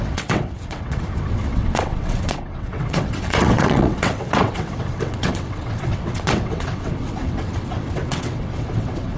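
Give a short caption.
Rubber balloon slowly deflating inside a dried papier-mâché shell, crackling and clicking irregularly as it shrinks.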